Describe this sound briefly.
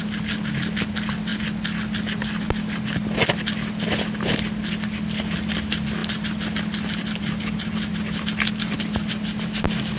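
Guinea pigs chewing and crunching chopped vegetables, with scattered sharp clicks and short rustles in the hay, over a steady low hum.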